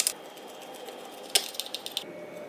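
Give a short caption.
Korean spicy tofu stew bubbling and sizzling in an earthenware pot on a gas burner. Scattered clicks and taps of utensils and ingredients go into the pot. In the later part come sharper taps and clicks as a knife cuts rolled omelette on a ceramic plate.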